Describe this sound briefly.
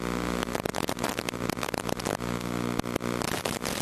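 FPV quadcopter's brushless motors.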